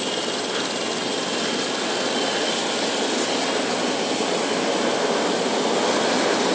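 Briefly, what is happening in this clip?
Medical rescue helicopter running on the ground and lifting off.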